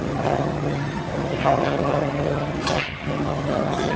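Pool break shot: a sharp crack as the cue drives the cue ball into the racked balls, then another sharp ball-on-ball click about a second later, over murmured chatter.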